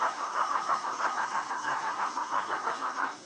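Sound-decoder steam exhaust beats from a Hornby Crosti 9F model locomotive played through its onboard speaker, a steady chuff at about five beats a second as the train pulls away. Near the end the beats fade and become irregular.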